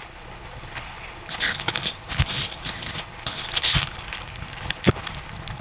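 Hand rubbing and adjusting a clear plastic mouth shield close to an earphone-cord microphone: crinkly, scratchy rustling with many sharp clicks, the loudest click about two seconds in.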